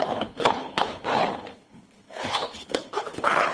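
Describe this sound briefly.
Plastic bubble-wrap packaging crinkling and crackling in irregular bursts, with scattered knocks and scrapes as a canister aquarium filter and its parts are unwrapped and handled.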